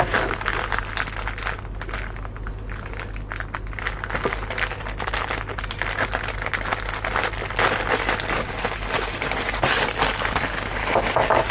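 Clear plastic packaging bag crinkling as it is handled and opened, in irregular rustles that grow busier near the end.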